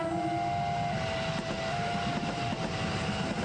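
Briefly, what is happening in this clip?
A KRL Commuterline electric commuter train passing close by, its wheels clattering steadily along the rails.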